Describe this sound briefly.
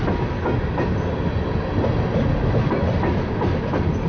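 Empty steel coal hopper cars of a slow freight train rolling past: a steady rumble of steel wheels on rail, with repeated clicks as the wheels cross rail joints.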